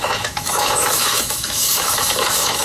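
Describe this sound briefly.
Handling noise: a steady stream of rustles, small clicks and light clatter.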